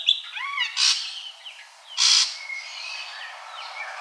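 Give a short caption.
Ashy drongo calling.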